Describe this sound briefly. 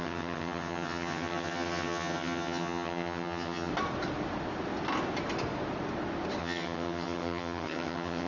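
Bauer GB 50 hydraulic grab rig running steadily with a constant mechanical hum. Scattered metallic knocks come through.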